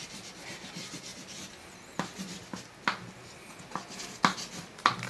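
Colouring strokes on drawing paper. Faint rubbing at first, then a run of short, sharp scratching strokes through the second half.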